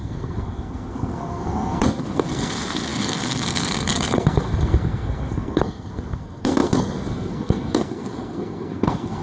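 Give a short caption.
Aerial fireworks display: shell bursts going off as a string of sharp bangs at irregular intervals.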